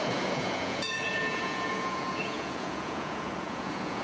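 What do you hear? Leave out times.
Hong Kong Light Rail tram running at the stop.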